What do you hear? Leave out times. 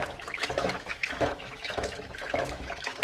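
Hands rubbing and squeezing raw pork intestines in a bowl of plain water: irregular splashing and sloshing.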